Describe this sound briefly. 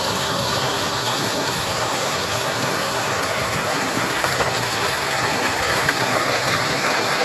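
Small woodland brook running over mossy rocks and spilling down a low cascade.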